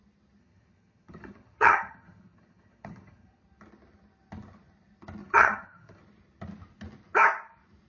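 Small fluffy dog barking: three loud, sharp barks spread over several seconds, with quieter short barks between them.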